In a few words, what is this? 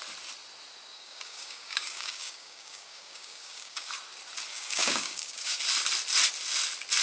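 farm animal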